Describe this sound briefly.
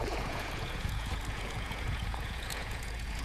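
Water sounds around a small fishing boat on a calm pond over a steady low rumble and hiss, with a few faint light clicks.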